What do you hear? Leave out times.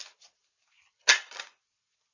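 A deck of tarot cards being shuffled by hand.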